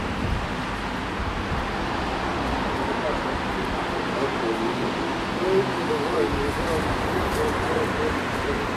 Puntigam, Graz, Österreich - People talking at tramway station
People are talking at a snack stand while others are waiting for the tramway. It has been raining a bit, so the the cars driving around are louder than normal.